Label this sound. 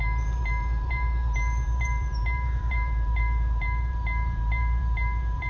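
crossing bell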